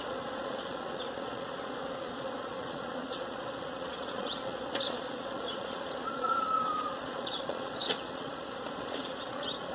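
Many honeybees and native bees buzzing steadily as they forage on a blossoming tree, a dense swarm hum. A steady high-pitched tone runs above the buzzing, and a short falling whistle comes about six seconds in.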